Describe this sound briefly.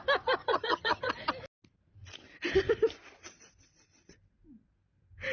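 Rooster giving a long, rapid cackling call.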